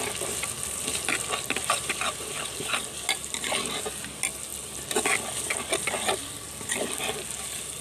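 Onions with ginger-garlic paste and red chilli paste sizzling as they fry in ghee in a clay pot, while a ladle stirs them, scraping and clicking against the pot's sides many times.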